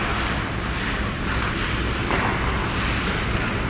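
Steady background noise of an indoor ice rink: a low hum and even hiss, with a few faint scrapes from skaters at the far end of the ice.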